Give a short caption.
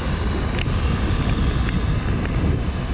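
Jet airliner's engines at taxi power.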